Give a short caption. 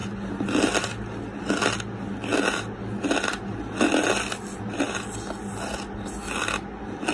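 Close-miked chewing of lump wood charcoal.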